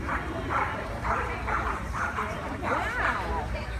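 A dog barking repeatedly, about six sharp barks in the first two and a half seconds, then a burst of higher calls that rise and fall in pitch.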